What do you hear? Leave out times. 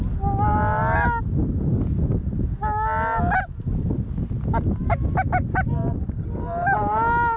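Canada goose honks and clucks in repeated bursts.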